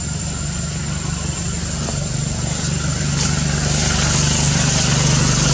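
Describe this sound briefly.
Low engine hum of a motor vehicle running at a distance.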